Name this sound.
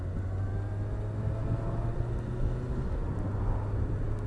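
motorcycle engine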